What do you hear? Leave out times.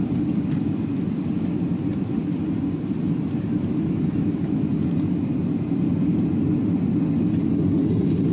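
Steady low rumble of engine and airflow noise inside a Boeing 737-800's passenger cabin during the landing approach.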